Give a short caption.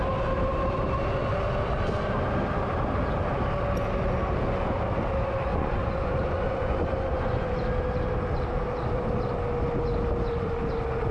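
E-bike hub motor whining under power, its pitch drifting slowly up and down with speed, over a steady low rumble of wind and tyres on the road.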